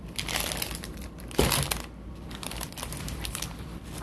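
Plastic-covered diamond-painting canvas crinkling and rustling as it is unrolled and smoothed flat by hand, in irregular strokes with a sharper crackle about one and a half seconds in.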